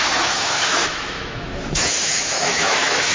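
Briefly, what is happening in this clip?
A steady, fairly loud hiss.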